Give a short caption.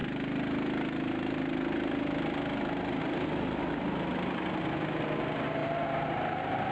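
Several go-kart engines running and revving together, their pitches rising and falling and overlapping as the karts accelerate and pass.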